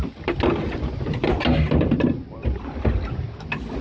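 Scattered knocks and clunks of fishing gear and a harpoon pole against a small boat's gunwale, over a low steady rumble of wind and water.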